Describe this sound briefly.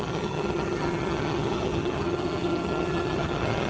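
Yamaha R6 inline-four sport bike engine running hard at high revs on track, with steady wind rush. Its pitch steps up and down with gear changes several times.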